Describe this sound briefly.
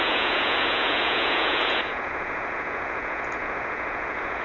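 Static hiss from a HackRF software-defined radio receiver's audio output.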